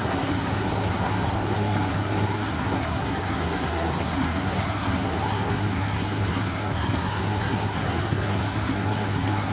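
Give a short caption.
Combine harvester's diesel engine running steadily at a constant pitch, a strong low hum under a broad mechanical noise.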